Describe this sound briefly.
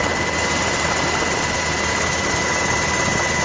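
MH-60R Sea Hawk helicopter's rotor and turbine noise, first heard from outside as it hovers and flies off.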